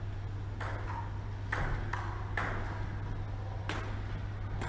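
Table tennis ball being hit and bouncing: about six sharp, irregularly spaced clicks over a steady low hum.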